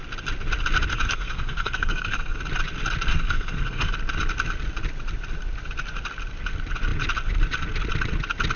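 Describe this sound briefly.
Mountain bike rolling fast down a rough dirt singletrack: steady tyre rumble on the ground with constant small rattles and knocks from the bike jolting over bumps. A steady high buzz runs underneath, stronger in stretches.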